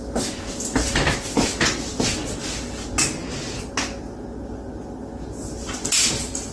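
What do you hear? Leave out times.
Scattered sharp clicks and knocks of things being handled in a kitchen.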